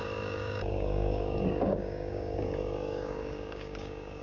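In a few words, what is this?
air compressor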